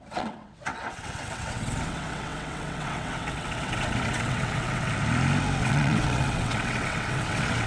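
Lawn mower engine starting: two short bursts, then it catches about half a second in and runs steadily, getting a little louder, its pitch wavering.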